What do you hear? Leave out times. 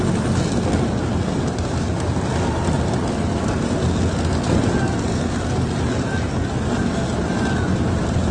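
Tunnel boring machine's cutterhead grinding through the rock face just before breakthrough, a steady, deep grinding noise with water hoses hissing against the rock.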